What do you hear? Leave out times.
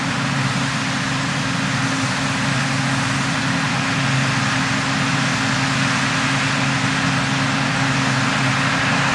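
John Deere 9780i CTS combine harvester running steadily while threshing wheat.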